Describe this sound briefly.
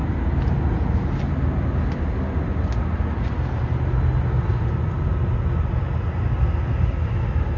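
Steady low rumble of an idling diesel semi-truck engine, with a few faint clicks now and then.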